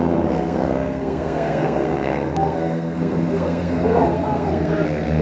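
Several speedway motorcycles, their 500cc single-cylinder methanol engines running hard together as the pack races round the track. It is a loud, steady engine note with a slight rise and fall in pitch.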